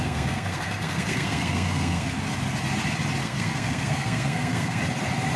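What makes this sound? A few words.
car engine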